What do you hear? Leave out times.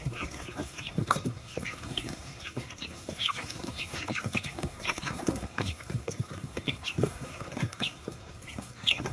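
A flock of young chickens cheeping and clucking while they feed, with many quick taps of beaks pecking at the metal feeder pan.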